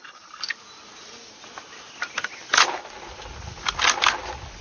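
Bolt of a Ruger American bolt-action rifle being worked, metallic clacks: one sharp clack about two and a half seconds in and two more in quick succession a little over a second later.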